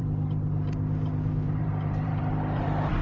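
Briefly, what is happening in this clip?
Car engine running at a steady speed, a low, even drone heard from inside the cabin.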